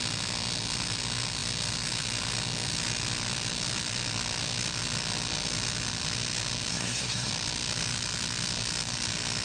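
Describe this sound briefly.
AC TIG welding arc on aluminium plate running without a break through a fillet weld: a steady, loud electric buzz with a hiss above it.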